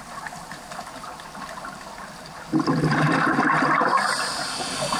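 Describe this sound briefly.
A scuba diver's regulator breathing in a slow cycle.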